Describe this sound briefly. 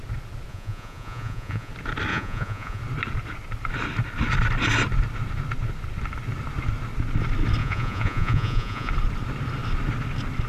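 Mountain bike riding over a dirt trail, recorded on a bike- or rider-mounted camera: wind buffeting the microphone over a steady low rumble and rattle from the bike on the ground.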